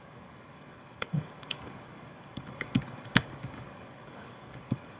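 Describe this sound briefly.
Typing on a computer keyboard: scattered keystroke clicks in a few short bursts with pauses between.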